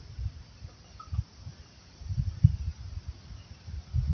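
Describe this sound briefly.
Steady high-pitched drone of insects.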